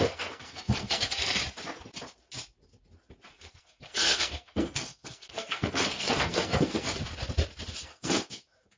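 Drywall pieces scraping and rustling as they are shuffled and slid over a floor strewn with plaster debris, in several irregular bursts with short pauses.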